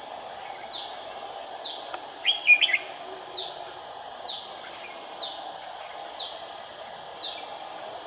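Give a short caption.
Red-whiskered bulbuls singing.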